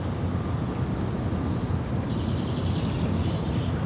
Beveren, België - doel
quite day in the little village of DOEL
DOEL has to disappear for the expansion of the port of Antwerp